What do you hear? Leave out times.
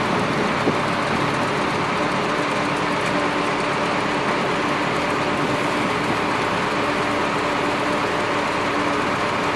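Reed-harvesting boat's engine and conveyor machinery running steadily.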